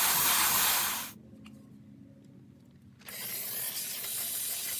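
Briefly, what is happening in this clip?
Chief steam cleaner hissing as it blasts steam from its nozzle.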